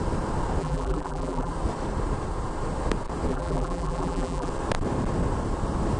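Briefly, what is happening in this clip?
Sport motorcycle cruising at highway speed: a steady engine note under constant wind noise on the microphone.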